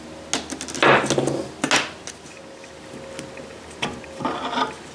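A screwdriver and small metal parts being handled on a workbench while a motor armature is taken apart: a loud scrape and clatter about a second in, a sharp click just before two seconds, then lighter clicks and rustling around four seconds.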